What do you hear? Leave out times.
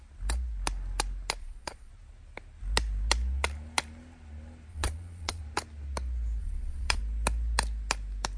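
A large knife chopping down into an upright stick of firewood to split kindling.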